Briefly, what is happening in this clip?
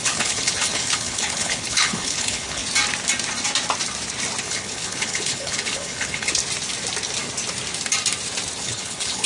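Rain falling on a wet concrete courtyard and tiled roofs: a steady hiss thick with sharp ticks of drops striking. A low rumble comes and goes in the later part.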